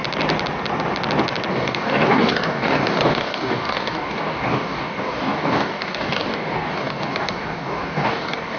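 Rolling noise of a Meitetsu μSKY (2000 series) electric train heard from inside the carriage: a steady rushing hiss with runs of quick sharp clicks from the wheels passing over the track. There is a brief louder swell about two and a half seconds in.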